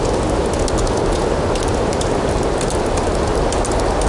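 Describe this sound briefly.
A quiet, steady rushing noise with many faint crackles and ticks scattered through it.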